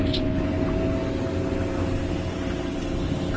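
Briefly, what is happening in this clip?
A steady mechanical hum: a low drone with a faint steady whine above it, and a couple of faint light clicks.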